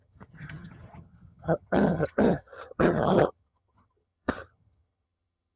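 A man clearing his throat and coughing several times, loudest in the middle. A single sharp click follows near the end.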